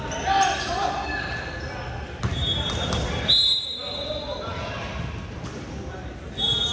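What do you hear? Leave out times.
Basketball dribbling and bouncing on a hardwood gym floor amid indistinct, echoing voices of players and spectators in a large hall.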